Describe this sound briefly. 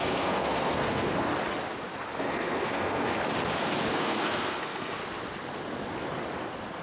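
Small waves breaking and washing against a rocky reef at the shoreline.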